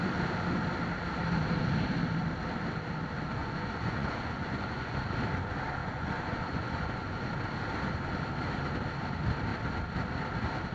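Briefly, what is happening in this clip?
Suzuki Hayabusa inline-four sport bike running hard at high speed under heavy wind rush.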